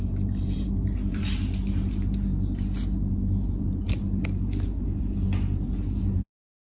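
Kittens play-wrestling on towels in a plastic laundry basket: soft rustling with scattered light clicks and scratches over a steady low hum. Near the end the sound cuts out abruptly.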